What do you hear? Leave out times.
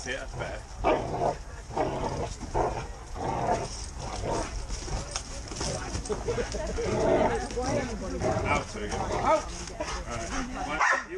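Malinois–German Shepherd cross barking at a bite-suit decoy while held back on a leash, in protection-work agitation.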